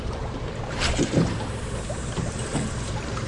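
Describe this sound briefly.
Wind on the microphone and water slapping around a small boat on the open bay.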